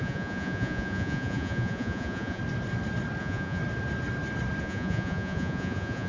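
Steady city hum from high above the street: a low drone of distant traffic and rooftop machinery, with a constant thin high-pitched whine.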